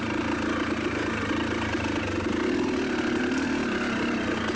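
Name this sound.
dirt bike engine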